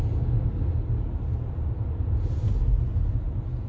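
Steady low road and tyre rumble inside the cabin of a Lynk & Co 01 plug-in hybrid SUV driving at cruising speed.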